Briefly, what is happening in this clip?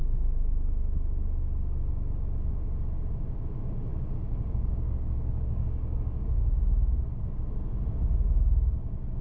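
A car driving along a city street.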